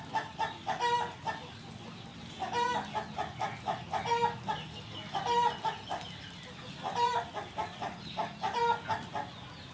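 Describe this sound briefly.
Chickens clucking over and over in short bursts.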